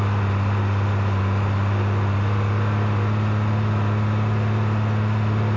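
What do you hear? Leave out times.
International 686 tractor engine running steadily at a constant working speed, a loud even drone with no change in pitch.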